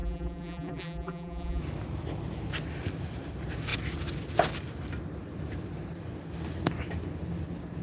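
Outdoor ambience: a steady low rumble with a handful of short light clicks and taps, the sharpest about four and a half and seven seconds in.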